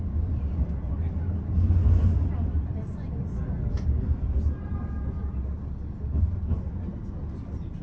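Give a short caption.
Istanbul tram running along its rails, heard from inside the car.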